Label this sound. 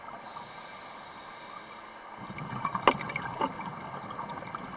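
scuba regulator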